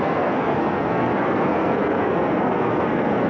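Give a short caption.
Steady rushing of a mountain river in the gorge below.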